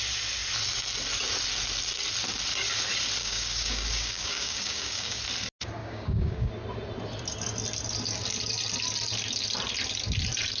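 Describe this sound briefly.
Small prawns frying in hot oil in a pan, sizzling loudly, with a spatula clicking and scraping against the pan as they are stirred.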